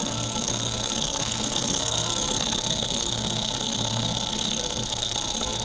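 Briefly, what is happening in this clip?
Miniature candle-heated Stirling engine running fast, giving a steady, rapid mechanical clatter from its piston linkage and flywheel.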